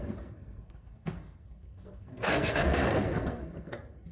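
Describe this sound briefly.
Galvanized corrugated steel roofing sheets being handled and shifted on a roof frame: scraping, rattling metal noise in two bursts.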